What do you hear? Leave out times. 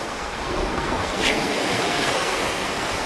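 Sea waves washing and breaking over a rocky shore, with wind buffeting the microphone in low gusts.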